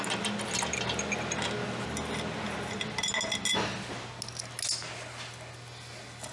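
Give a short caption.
Scattered light metallic clinks and taps of a socket wrench and steel bolts as the bolts come out of a power sweeper drum's end plate and the plate is lifted off, over a faint steady low hum.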